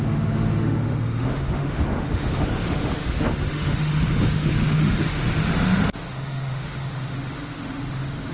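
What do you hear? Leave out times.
Boat outboard motor running under way.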